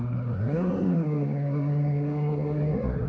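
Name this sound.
motorcycle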